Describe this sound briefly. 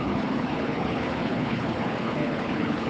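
Diesel engines of two mobile cranes running steadily while they hold a tandem lift, a dense continuous rumble with a faint hum.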